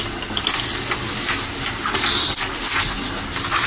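Epson L120 inkjet printer printing and feeding out a nozzle check page: a steady motor hum with scattered ticks and clicks from the print mechanism.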